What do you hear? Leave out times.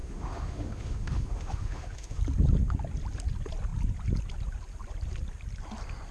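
Kayaking on a river: wind rumbling on the microphone, swelling and easing, with a few scattered sharp knocks.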